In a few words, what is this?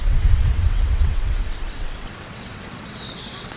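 birds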